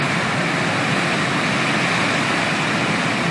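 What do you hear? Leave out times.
Steady rushing wash of water churned up along the hull of the cruise ship Celebrity Constellation as it moves past, over a low rumble from the ship.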